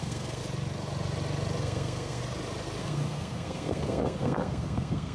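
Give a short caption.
Motorcycle engine running steadily while the bike is ridden.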